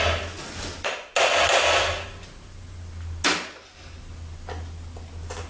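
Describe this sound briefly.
Metal transmission parts being worked and handled as a THM-125C transmission cover is freed from the case.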